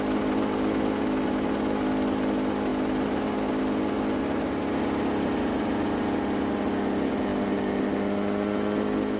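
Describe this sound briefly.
Mosquito ultralight helicopter's engine running on the ground.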